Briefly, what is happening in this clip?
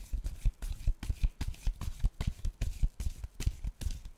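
A deck of tarot cards being shuffled by hand.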